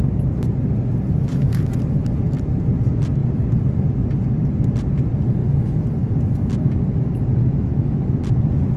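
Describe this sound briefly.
Airliner cabin noise in flight: a steady, loud low rumble of the engines and airflow.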